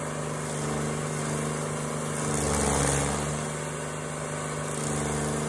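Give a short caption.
Intimidator stump grinder's gas engine running hard while the cutter wheel is swept back and forth across a tree stump.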